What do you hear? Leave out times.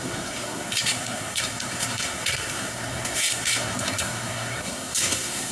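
Serving spoon scraping and tapping against a skillet and a glass casserole dish as meat sauce is spooned over tortilla chips: a scatter of light clicks and scrapes.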